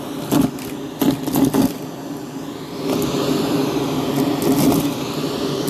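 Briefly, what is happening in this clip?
Vacuum cleaner running steadily over a rug, its motor drone broken by frequent sharp clicks and crackles.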